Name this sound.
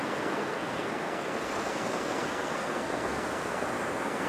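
ocean waves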